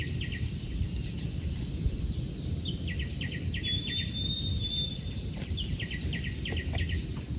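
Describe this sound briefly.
Rural outdoor ambience.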